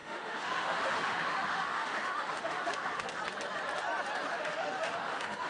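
Sitcom audience laughter, breaking out suddenly and held for several seconds.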